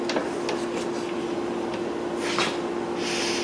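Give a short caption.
Scattered small clicks, taps and rubbing as a ribbed rubber serpentine drive belt and a piece of cardboard are worked by hand onto a planer's metal pulley, with the clinking of locking pliers on the pulley. A steady low hum runs underneath.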